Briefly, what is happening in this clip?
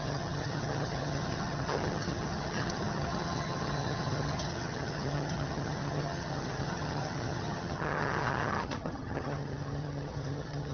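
Scallops in their shells sizzling on a charcoal grill over a constant low hum, with a few sharp clicks from the metal tongs.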